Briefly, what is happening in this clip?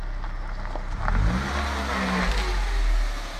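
Peugeot 207's 1.4 VTi four-cylinder petrol engine through an AMA aftermarket exhaust.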